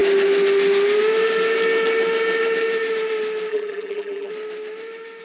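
Steam locomotive whistle sounding one long blast over the noise of a running train, its pitch stepping up slightly after about a second and a half, the whole sound fading away toward the end.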